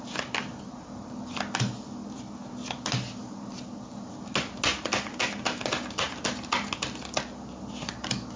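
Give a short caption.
Tarot cards being handled, drawn from the deck and laid down on a wooden table: sharp clicks and taps in quick runs, with pauses between. A faint steady hum lies underneath.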